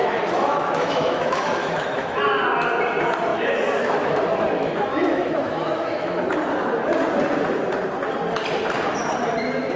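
Table tennis balls clicking irregularly on bats and tables, with people talking over them, clearest a few seconds in.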